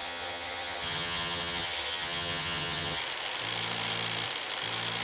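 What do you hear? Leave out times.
Brief clank.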